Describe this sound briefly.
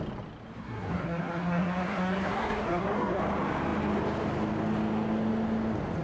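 Lamborghini Urus twin-turbo V8 engines accelerating in street traffic.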